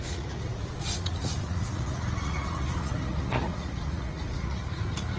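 Cleaver chopping the husk of a young green coconut on a wooden block: a handful of sharp chops, the loudest about three seconds in, over a steady low rumble of traffic.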